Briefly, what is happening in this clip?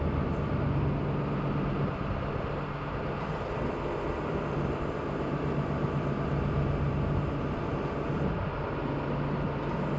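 A large engine idling steadily, an even low drone throughout.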